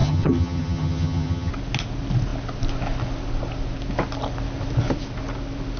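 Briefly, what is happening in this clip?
Scattered sharp clicks from a computer mouse and keyboard being used to navigate a web page.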